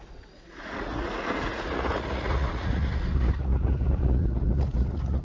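Wind rushing over the microphone of a moving electric scooter, loud from about half a second in, with a heavy low rumble taking over in the second half as it rides onto rough grass.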